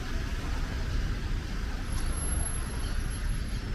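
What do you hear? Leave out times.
Road traffic passing close on a city avenue: cars and a light truck driving by.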